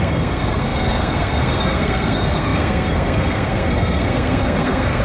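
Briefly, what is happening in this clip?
A train running through a station: a steady low rumble of the rail cars, with faint high-pitched squeal tones that come and go.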